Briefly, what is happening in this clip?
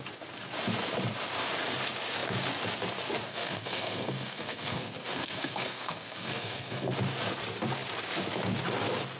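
Plastic sheeting crinkling and crackling without a break, a dense stream of small sharp crackles with a few louder cracks, growing a little louder over the course of it.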